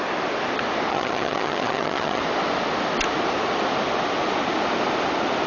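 A steady, even rushing hiss, with a few light clicks near the start and one about three seconds in.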